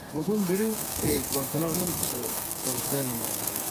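A voice over a steady hiss of spraying water.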